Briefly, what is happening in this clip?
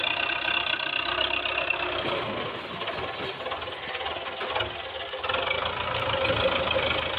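Diesel tractor engine running under load, swelling and easing as its front dozer blade shoves down mud-brick walls, with a few knocks from falling earth and rubble.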